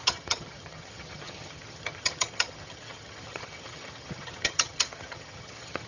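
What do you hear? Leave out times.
Manual ratchet pipe threader cutting threads on a pipe.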